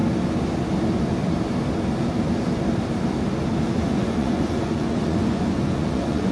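Electric suburban train running at speed, heard from inside the carriage: a steady low rumble.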